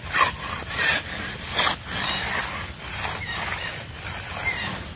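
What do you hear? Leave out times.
Outdoor ambience of insects droning steadily with a high tone and birds chirping now and then, with intermittent soft scrapes from a hand concrete edger being run along the wet edge of a fresh slab.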